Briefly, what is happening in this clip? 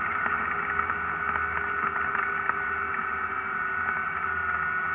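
Piper Turbo Aztec's twin turbocharged six-cylinder Lycoming engines and propellers running steadily as the aircraft rolls along the runway, with a steady high whine over a low rumble. Heard inside the cockpit.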